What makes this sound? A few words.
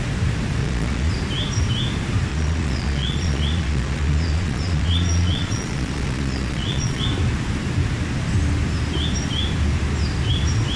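bird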